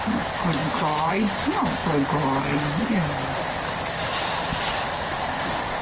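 A person's voice speaking softly for about three seconds from shortly after the start, then a quiet stretch of outdoor background.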